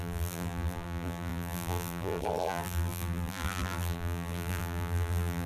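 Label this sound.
handling noise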